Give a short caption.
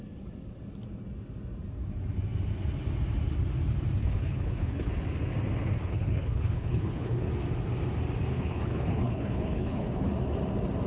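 Overhead electric blower dryers of a touchless car wash starting on a slow-speed startup, a low hum that builds gradually.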